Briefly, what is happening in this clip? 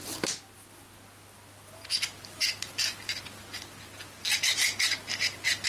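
Metal clicks and scrapes of a B12 taper drill chuck being handled and fitted onto the drill's gear spindle.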